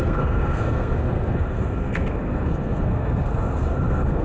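Wind buffeting an action camera's microphone, a steady low rumble, with a faint steady whine that fades out near the end. A brief sharp double click about two seconds in.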